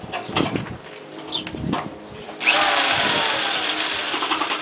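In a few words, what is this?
metal shear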